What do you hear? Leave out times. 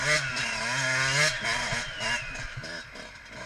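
A 2014 Yamaha YZ125 two-stroke single-cylinder motocross engine revving up and down over and over as the bike is ridden hard around the track, its pitch rising and falling with each gear and throttle change, with occasional knocks from the bike over the ruts.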